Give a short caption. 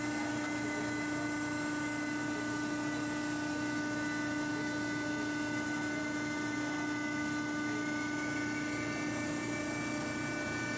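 Hydraulic pump and 40 HP main motor of a Cincinnati 300H 300-ton CNC press brake running with a steady machine hum.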